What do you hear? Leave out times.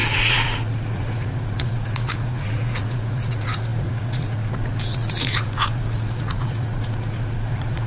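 Foil-and-plastic blister pack crinkling and clicking against teeth as it is bitten and pressed onto them: scattered sharp crackles.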